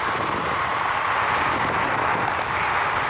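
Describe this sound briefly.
Cars driving along a road at speed.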